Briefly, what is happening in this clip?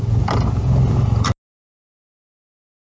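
Low, steady rumble of a car on the move, picked up by a dashcam microphone inside the cabin, growing a little louder.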